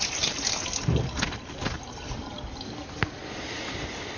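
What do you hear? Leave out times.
Kitchen tap running.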